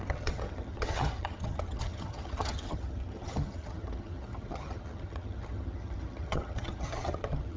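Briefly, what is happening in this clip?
Handling sounds of a trading-card box being opened and its foil packs laid out: irregular rustling, crinkling and tearing of wrapper and cardboard, with short taps and clicks as packs are set down.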